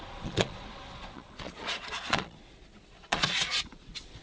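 Kitchen handling sounds: scattered light knocks and clatter of plates and cabinet being handled, with a louder noisy burst about three seconds in.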